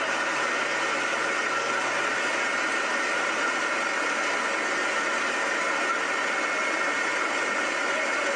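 Steady, even roar of a large fire from a film soundtrack, played through loudspeakers.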